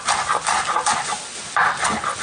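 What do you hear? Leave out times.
Kitchen knife chopping fresh cilantro on a bamboo cutting board.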